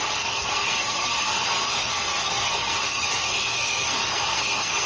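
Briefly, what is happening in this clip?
Handheld rotary tool with a small abrasive cutoff wheel grinding steadily, a continuous high-pitched whine. It is cutting through cement and into the rusted steel armature beneath, opening the spalled area to expose the corroded metal for repair.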